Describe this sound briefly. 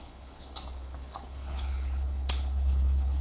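Close-miked eating.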